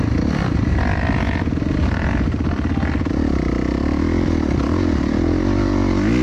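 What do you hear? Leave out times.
Dirt bike engine heard from on board the bike, running hard with its pitch rising and falling as the throttle is opened and closed.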